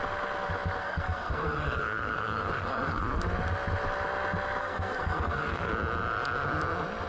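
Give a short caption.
Motorized baby doll moving: its small electric motor and gears whir while the plastic body creaks and clicks.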